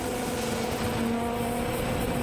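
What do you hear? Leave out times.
Quadcopter's electric motors and propellers humming steadily in flight, the pitch shifting slightly now and then, with wind rushing over the onboard camera's microphone.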